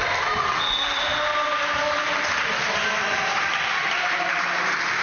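Players and spectators cheering and clapping, with shouted voices, as a volleyball rally ends. A single shout comes right at the start, and a steady clatter of claps and voices follows.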